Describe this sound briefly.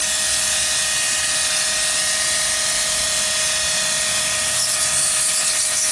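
Sun Joe battery-powered pressure washer running, a steady motor-and-pump whine under the hiss of its water jet spraying an air-conditioner evaporator coil.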